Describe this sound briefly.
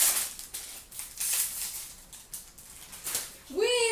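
Hands opening and handling a hockey card box and its pack: cardboard and wrapper rustling and tearing, with many small clicks and taps as cards and packaging are handled and set down.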